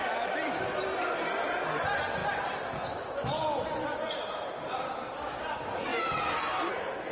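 Basketball dribbled on a hardwood gym floor, the bounces ringing in a large hall over the talk and calls of a packed crowd of spectators.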